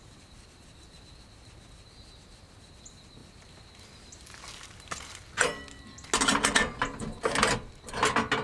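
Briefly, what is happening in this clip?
Clattering and rattling of things being handled at a small wooden van kitchen counter.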